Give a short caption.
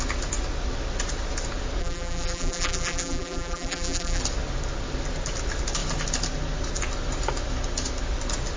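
Computer keyboard keys clicking in scattered clusters of light keystrokes over a steady low electrical hum.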